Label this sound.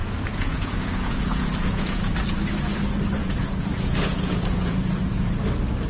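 street ambience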